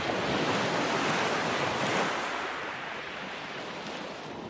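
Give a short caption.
Waves washing on a shore.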